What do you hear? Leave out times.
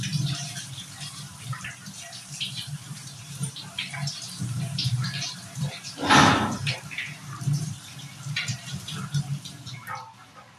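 Kitchen tap running into a stainless steel sink while hands are rinsed under the stream.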